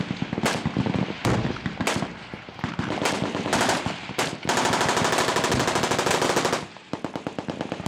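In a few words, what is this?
machine gun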